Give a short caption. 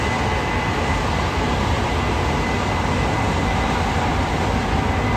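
A Case IH 8250 combine and a Case IH Magnum tractor pulling a grain cart run together at harvest, a steady heavy-machinery drone.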